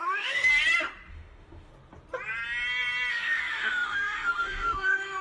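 Domestic cat yowling. A call rises in pitch and breaks off about a second in, then after a short pause comes one long, drawn-out yowl of about three and a half seconds that ends abruptly.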